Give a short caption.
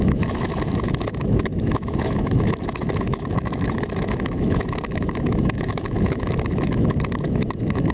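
Steady loud rumble and hiss of a sailing iceboat's runners skating over clear black lake ice, carried through the hull to a camera mounted on the boat.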